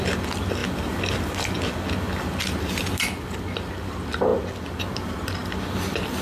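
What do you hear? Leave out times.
Close-miked biting and chewing of fried samosas, the crisp pastry crunching in short, irregular crackles over a steady low hum.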